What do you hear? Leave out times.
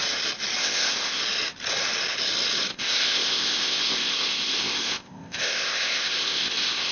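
A turning tool cutting a hard wood blank spinning on a lathe.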